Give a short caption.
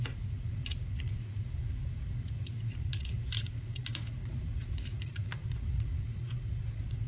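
Scattered small clicks and ticks of a Phillips screwdriver on the tiny shield screws of an iPod Touch 6th generation, the screws coming out and being set down, over a steady low hum.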